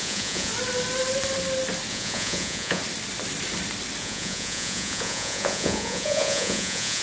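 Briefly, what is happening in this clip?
Chicken hearts and onions sizzling in oil in a nonstick frying pan, stirred with a wooden spatula that clicks and scrapes against the pan a few times.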